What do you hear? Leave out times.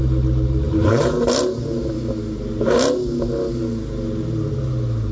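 A 2023 Dodge Charger Hellcat's supercharged 6.2-litre HEMI V8 idles through its exhaust.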